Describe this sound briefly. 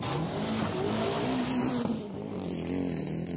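Rallycross car engine revving hard on a loose dirt-and-gravel course.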